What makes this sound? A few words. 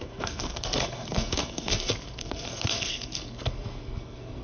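plastic wrap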